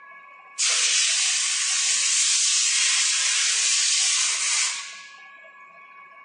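A loud, steady hiss of pressurised gas jetting out, starting abruptly about a second in, lasting about four seconds, then trailing off.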